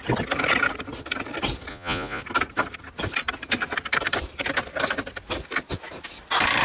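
Irregular light metallic clicks and taps of a socket tool working the set screw of a new spring coupler in a Bell & Gossett 100-series circulator pump. Near the end the pump comes on suddenly with a loud, steady running noise.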